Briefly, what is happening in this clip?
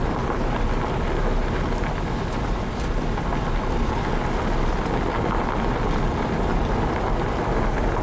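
Wind buffeting the camcorder microphone.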